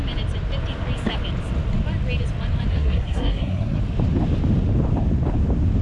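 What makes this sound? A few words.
wind noise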